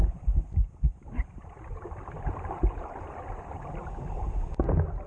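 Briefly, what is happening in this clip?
Muffled underwater water noise heard through a submerged camera: low, rumbling churn of water that surges and eases irregularly as the snorkeler swims and kicks.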